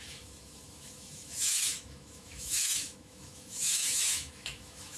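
A series of short hisses, about one a second.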